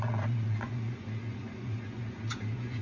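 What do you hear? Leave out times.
A steady low mechanical hum from a running kitchen appliance, with a few light clicks and clinks of kitchenware being handled.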